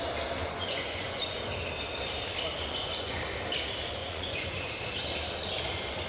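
Many handballs bouncing on a sports hall floor at once, an irregular patter of overlapping bounces, with short high squeaks of sports shoes on the court.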